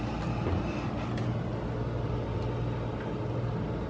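Refrigerator-freezer running with its freezer door open: a steady low hum, with a couple of faint clicks.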